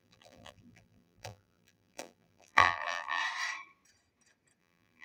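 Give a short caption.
Small plastic and metal parts of a model locomotive chassis clicking and ticking as a screwdriver works on its screws, in scattered light taps.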